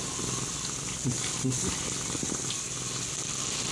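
A domestic cat purring faintly and steadily at close range. Two brief low sounds come a little over a second in.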